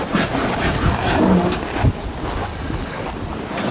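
Low rumbling wind noise on a phone's microphone, with handling noise as it is carried.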